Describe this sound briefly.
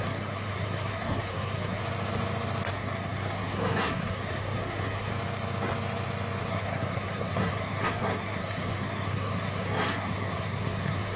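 Steady background hum of a room, made of several fixed tones.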